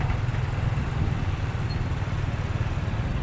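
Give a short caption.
Street traffic: cars and motorbikes driving past close by, with a steady low engine rumble.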